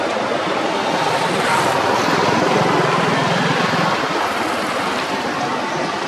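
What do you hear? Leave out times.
Steady outdoor background noise with indistinct voices and a traffic-like rumble. No monkey call stands out.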